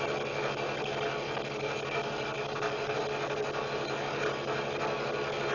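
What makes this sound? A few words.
milling machine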